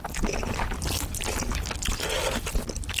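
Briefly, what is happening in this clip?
Close-miked slurping and chewing of thin noodles in thick spicy sauce: a steady stream of wet mouth clicks, squelches and sucking slurps, played back at double speed.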